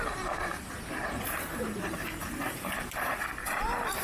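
Indistinct human voices with slow, drawn-out pitch glides, over wind rumbling on the microphone, with a few sharp clicks in the second half.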